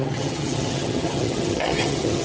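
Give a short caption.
Sliced peppers, onion and garlic sizzling steadily in butter and olive oil in a skillet over a gas flame.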